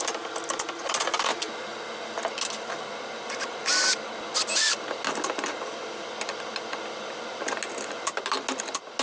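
Small metal clicks and clinks of a hand screwdriver driving screws into a metal draw latch on a wooden board, and of the latch hardware being handled. Two short scraping sounds come a little under halfway through, and the clicks come thicker near the end.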